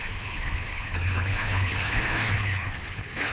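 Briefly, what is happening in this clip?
Motocross dirt bike engine under hard riding, its pitch climbing and dropping again and again as the rider accelerates, shifts and backs off, heard from on the bike with wind rush and bumps on the microphone.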